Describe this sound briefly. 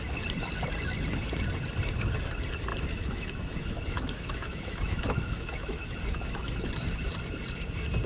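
Motorboat engine running steadily under way, with water and wind noise and a steady high whine over it.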